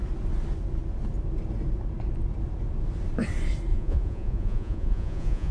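Steady low rumble with a faint steady hum, and one short rustle about three seconds in from a child shifting on a quilted blanket.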